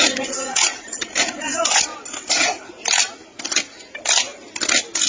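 Sharp percussive beats in a steady rhythm, about two a second, keeping time for a children's group drill performance, with faint voices between the beats.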